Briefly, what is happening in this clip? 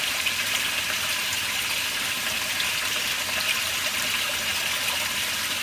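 Steady running water in a hatchery rearing tank, an even flowing trickle that does not change.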